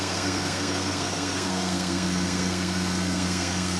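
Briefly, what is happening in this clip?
Diesel engine of an Airman PDW280 engine-driven welding generator running steadily under load while it powers a stick-welding arc.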